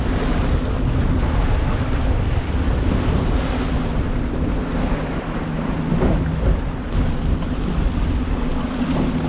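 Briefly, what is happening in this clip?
A boat running at steady speed: its engine hums evenly beneath wind buffeting the microphone and water rushing past the hull.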